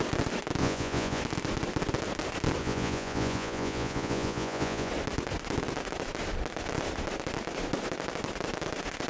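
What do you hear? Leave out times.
Firecrackers and fireworks going off in a dense, unbroken barrage, hundreds of pops running together into one continuous crackle.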